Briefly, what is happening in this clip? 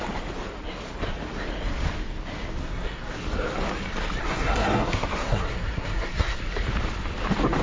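Wind rushing over the microphone of a mountain bike ridden fast down a wet trail, with frequent knocks and rattles as the bike goes over bumps.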